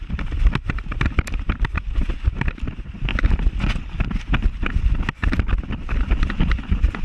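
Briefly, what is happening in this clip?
Heavy, irregular rumble of wind and jostling on a microphone strapped to a running dog's back, with many small knocks.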